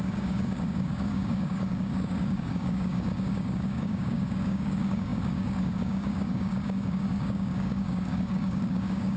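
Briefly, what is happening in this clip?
Blade 350 QX quadcopter's brushless motors and propellers whirring steadily in flight, picked up by the camera on board, with a constant hum and a rough, noisy rush.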